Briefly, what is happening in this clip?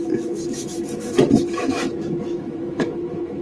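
A long kitchen knife slicing through a firm, partly frozen block of raw pork on a wooden cutting board, the blade rasping in repeated strokes.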